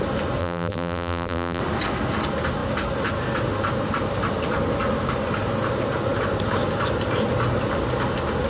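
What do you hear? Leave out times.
Kitten suckling milk from a nursing bottle: a faint, quick run of small wet clicks and smacks over a steady low room hum.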